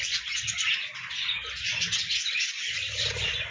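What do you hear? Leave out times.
A flock of budgerigars chattering and chirping nonstop, a dense high warbling of many birds at once.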